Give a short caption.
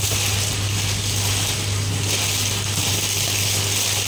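Soft, irregular rustling and scuffing noises over a steady low hum.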